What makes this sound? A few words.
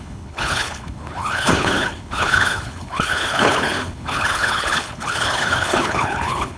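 RC car motor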